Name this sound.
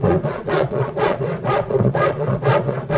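hand saw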